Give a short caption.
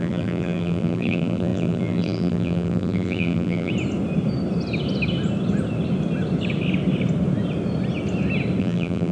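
Wild birds chirping and calling, many short scattered notes throughout, over a steady low outdoor background rumble.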